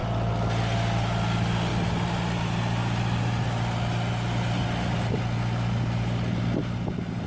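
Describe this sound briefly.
John Deere 2120 tractor's 3.6-litre four-cylinder diesel engine running at a steady speed as the tractor drives slowly across a lot.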